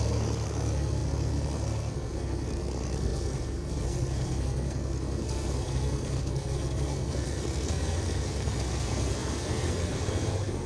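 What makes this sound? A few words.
aircraft engine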